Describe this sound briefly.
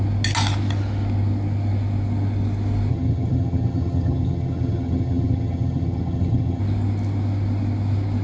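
Steady low mechanical hum, like a fan or motor running.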